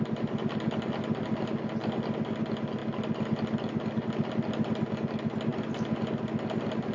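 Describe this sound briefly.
Boat engine running steadily at a constant speed, heard from on board.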